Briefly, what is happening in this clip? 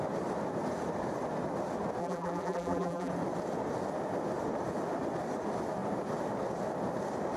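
Freight train of double-deck car-carrier wagons rolling past at close range, wheels clicking over the rails.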